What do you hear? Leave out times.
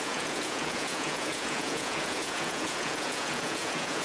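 Automatic bouillon cube feeding and wrapping line running: a steady, dense mechanical clatter of moving parts, like a fast patter, with no break.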